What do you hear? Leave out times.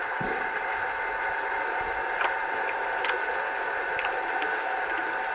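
Underwater sound in a swimming pool during an underwater hockey game: a steady hum of several fixed tones with a churning wash of water.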